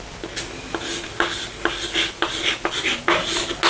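Chalk writing on a chalkboard: faint, short taps and scratchy strokes as letters are written, starting about a second in and coming more often toward the end.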